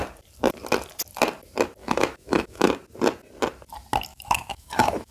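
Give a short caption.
Close-miked chewing of sawn chalk in wet clay paste.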